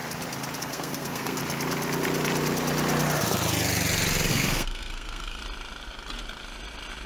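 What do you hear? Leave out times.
Go-kart's single-cylinder Honda GX engine running under way, heard from on board.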